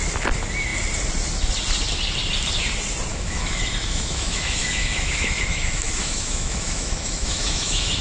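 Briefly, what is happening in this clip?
Forest ambience with small songbirds chirping over and over, and a few sharp clicks.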